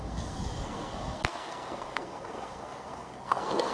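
Shallow surf washing on a sand beach, with feet wading through the water, and wind rumbling on the microphone for the first second and a half. A sharp click comes about one and a half seconds in, and a rush of water near the end.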